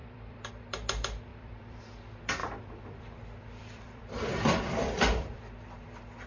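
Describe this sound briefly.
Coil whisk clinking and knocking against a pot while stirring scrambled eggs.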